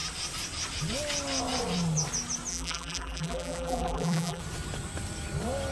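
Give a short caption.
Male African lion roaring.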